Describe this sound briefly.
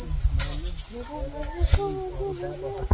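Crickets chirping in a steady, rapid, unbroken pulse, with a faint low voice-like sound wandering beneath it.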